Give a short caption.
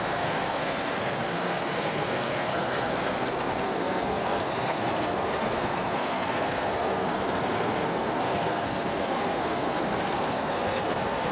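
Steady in-flight noise of an ultralight flying boat, a trike wing over an inflatable boat hull, with its pusher-propeller engine running. Rushing wind passes over the wing-mounted camera.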